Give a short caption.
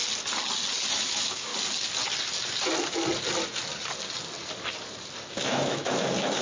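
Garden hose spraying water onto a pickup truck's body and spattering off it, a steady hiss.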